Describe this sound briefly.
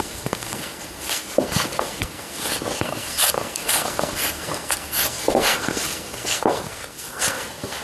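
Labrador retriever puppy chewing and mouthing a plush toy close to the microphone.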